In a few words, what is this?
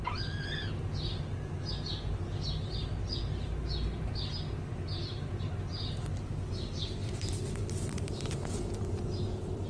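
bird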